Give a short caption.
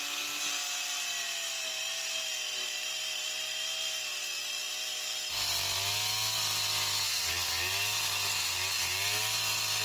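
Two-stroke chainsaw cutting into a large log, the engine held at steady high revs.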